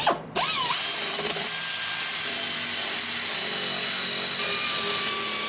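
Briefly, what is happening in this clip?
Hand-held high-speed rotary grinder running with a steady high-pitched whine as it cuts into the rubber of a large off-the-road tire, preparing the damaged area for vulcanizing.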